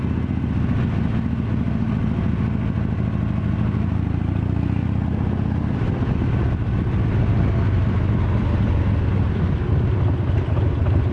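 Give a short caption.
Harley-Davidson Night Train's Twin Cam 88B V-twin engine running under way at low road speed.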